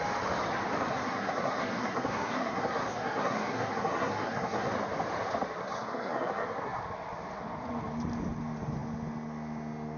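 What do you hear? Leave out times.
Great Northern Class 387 electric multiple unit passing over a level crossing.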